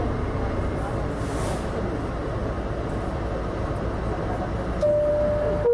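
R68A subway car running with a steady rumble. Near the end a two-note descending chime sounds: one held high note, then a lower one.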